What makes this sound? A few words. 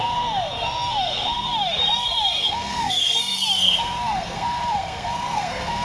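siren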